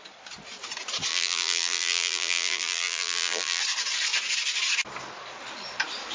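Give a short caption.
Hand sanding of steel block-plane parts clamped in a bench vise: sandpaper rubbed rapidly back and forth over the metal in long runs.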